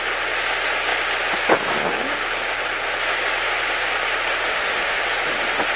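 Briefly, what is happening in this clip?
Steady hiss on the aircraft's radio and intercom audio.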